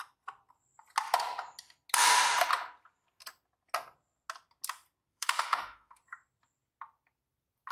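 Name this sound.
marbles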